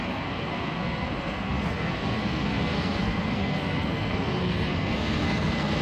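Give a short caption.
A London Overground Class 378 electric train running into the platform.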